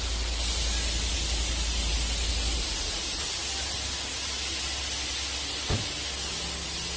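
Steady hiss of a greenhouse fogging system, its four-way Netafim fogger nozzles spraying mist under pump pressure, over a low rumble that drops in level about three seconds in. A single sharp knock about six seconds in.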